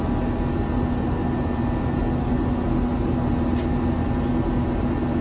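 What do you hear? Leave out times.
Airbus A321's IAE V2500 turbofan at climb power, heard through the cabin wall from a window seat just ahead of the engine. The sound is a steady, loud rush with several steady whining tones over it.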